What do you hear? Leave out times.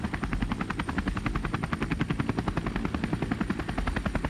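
Helicopter rotor blades chopping steadily in a fast, even beat, loud and unchanging, with a thin high whine over it.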